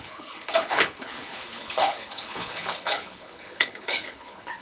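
A shovel knocking against a sand mold and a freshly cast aluminium cooking pot, with metal clanks and scraping in the sand as the mold is broken open and the pot dug out. The knocks come irregularly, about one a second, some with a short ring.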